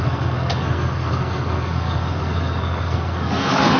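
Food truck's engine and road noise heard from inside the cab while driving, a steady low drone.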